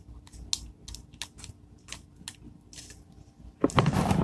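Light, irregular crinkly ticks as a small packet is handled and its contents are tapped into a plastic container, then a louder rustling near the end.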